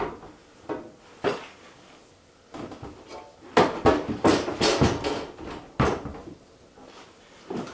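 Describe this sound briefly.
Ryobi 21-gauge sheet-steel wall cabinet knocking, clanking and scraping as it is handled and set into place on the wall, in three main bursts with single knocks between.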